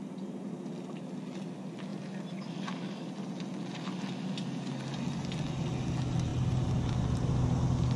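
An engine running with a low, steady hum that grows steadily louder, strongest from about halfway through.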